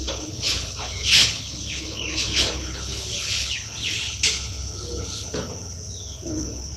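Marker pen writing on a whiteboard: a series of short, irregular scratchy strokes, with a few faint bird chirps near the end.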